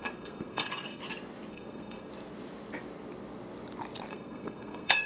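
Knife and fork cutting a thin pancake on a plate, with small scrapes, and a person chewing a bite of it. A sharp clink of cutlery on the plate rings briefly near the end.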